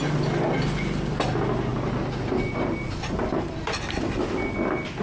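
A vehicle engine idling, a steady low drone, with a few sharp clicks and clinks of dishes on the table, the loudest about one and a half seconds in.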